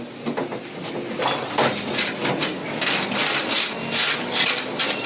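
Irregular metal clinks and knocks as tapered roller bearings are handled and worked on a trolley axle's threaded spindle end, with one sharper knock about two seconds in and a run of clinks near the end.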